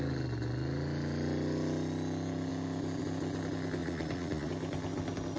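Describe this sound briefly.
Twin-turbo drag car's engine revved hard and held at high rpm in a boost test.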